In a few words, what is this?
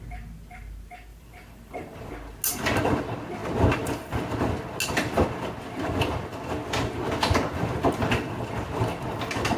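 washing machine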